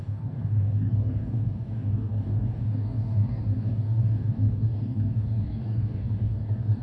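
John Deere S790 combine running, a steady low drone heard from inside the cab.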